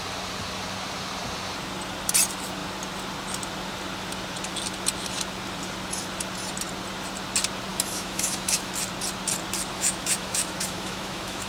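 A run of light, sharp clicks and ticks, one about two seconds in and then a quick irregular series of small ticks through the middle and later part, over a steady low hum.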